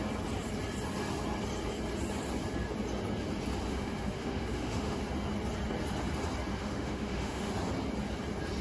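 A train running past on the rails: a steady, unbroken noise, heaviest in the low range.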